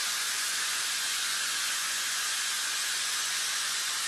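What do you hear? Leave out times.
Train horn sounding in the cab.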